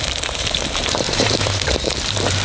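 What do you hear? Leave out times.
Open wood fire crackling under a wok of broth that is boiling hard, a dense hiss of bubbling and fine popping.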